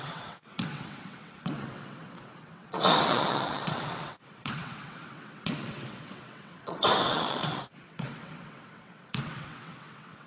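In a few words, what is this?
basketball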